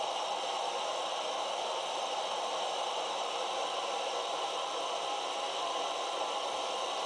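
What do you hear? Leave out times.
Primus EtaPower MF stove burner running on an LP gas canister: a steady, unbroken rushing hiss under a pot of water that is nearly at the boil.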